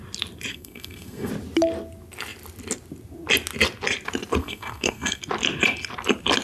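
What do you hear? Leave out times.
Close-miked chewing and biting of crisp fried food: crunches come in runs, with a couple of quieter spells of softer chewing.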